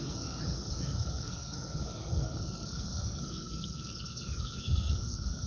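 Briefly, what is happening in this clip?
Chorus of 13-year periodical cicadas: a steady drone holding one pitch, with a steady higher hiss above it and a few sharp clicks.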